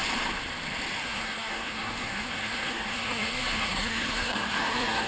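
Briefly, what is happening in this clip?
Whitewater rapids rushing and splashing around a kayak as it is paddled downstream.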